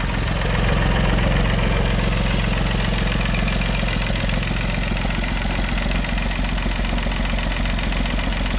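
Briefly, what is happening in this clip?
A small tractor's engine running steadily.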